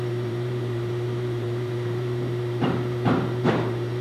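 Steady low electrical hum, with a few short faint sounds about three seconds in.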